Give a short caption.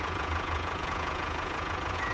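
Tractor engine running steadily.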